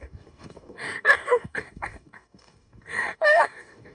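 Two short, high-pitched vocal squeals from a hiker, each wavering in pitch, about two seconds apart, over faint scuffing footsteps on a rocky trail.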